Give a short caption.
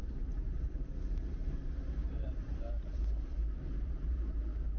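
Car driving noise heard from inside the cabin: a loud, steady low rumble of engine and tyres on the road.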